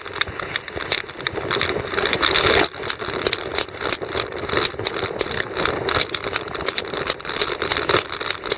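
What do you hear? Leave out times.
Snow tube sliding down a packed, bumpy snow slope.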